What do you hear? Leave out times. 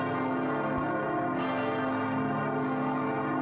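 Partial peal of St. Jacobi's Rincker-cast church bells in Hamburg: several swinging bells striking in overlapping succession, ringing in the Sunday service. The sound is a continuous, dense ringing.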